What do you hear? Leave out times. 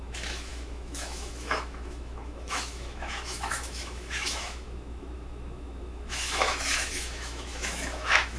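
Sheets of paper rustling in a string of short, irregular bursts as drawings are handled and turned over, over a steady low hum.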